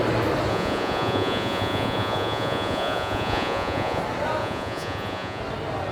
Le Passage, Tunis, Tunesien - tunis, central parc, shopping mall
Inside a newly build shopping mall, western style. A walk thru the ground and first floor with taking the moving staircases. The sound of Shopping Muzak, upstairs people eating fast food, and the steps and conversation of several people inside the building.
international city scapes - social ambiences and topographic field recordings